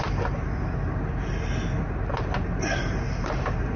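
Chevrolet 5.3 Vortec V8 idling steadily, heard as a low rumble from inside the cab, with a few light clicks.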